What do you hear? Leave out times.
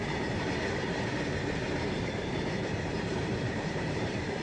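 LHB passenger coaches running past at speed close by: a steady rumble and rattle of wheels on the rails, with scattered clicks and a faint, steady high tone.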